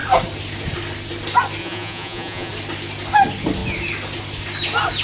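Young geese giving a few short, separate calls a second or two apart.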